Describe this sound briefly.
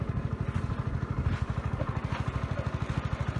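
A small combustion engine running steadily at an even speed, with a fast regular putter.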